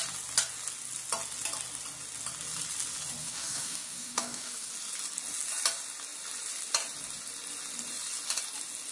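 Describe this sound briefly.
Stuffed bitter gourds sizzling steadily in hot oil in a steel kadhai, with a perforated steel spatula clicking and scraping against the pan now and then as they are turned.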